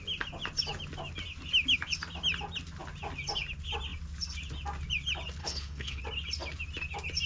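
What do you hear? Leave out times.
A flock of 10-day-old broiler chicks peeping, many short high chirps overlapping without a break, over a steady low hum.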